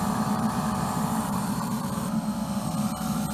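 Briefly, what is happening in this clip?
Diesel-fired burner of a small mono-tube steam boiler running steadily, turned down low for a first test, with a jet of steam hissing from its brass outlet nozzle.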